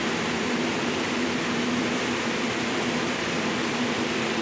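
Steady machinery hum with an even rushing noise underneath, unchanging throughout.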